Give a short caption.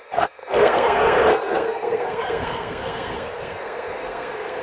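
Icom IC-2730A FM transceiver's speaker giving broken, unintelligible satellite-downlink audio.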